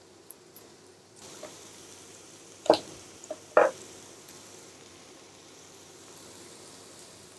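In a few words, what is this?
frying onions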